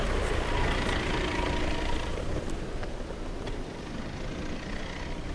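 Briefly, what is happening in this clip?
A small van driving past close by and on across grass.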